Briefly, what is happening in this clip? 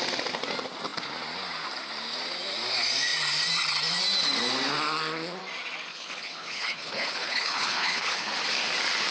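Turbocharged four-cylinder rally cars (Peugeot 208 T16s) driven flat out past the stage, one after another, engines revving hard and dropping back through quick gear changes over and over.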